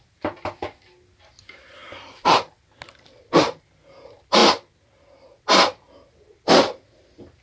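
Five short, sharp puffs of breath about a second apart, blowing sawdust out of a freshly drilled 3/8-inch straplock hole in a bass guitar body, after a few faint clicks near the start.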